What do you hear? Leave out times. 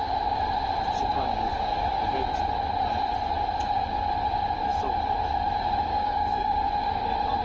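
Doha Metro train running at speed, heard from inside the car: a steady electric whine over a low rumble of the wheels on the rails.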